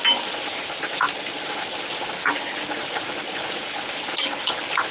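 A wooden spoon knocking and scraping against an enamelled cast iron pan while chicken pieces are stirred: about six short taps, a few with a brief metallic ring, three of them close together near the end. Underneath is a faint, steady sizzle of chicken frying in the hot pan.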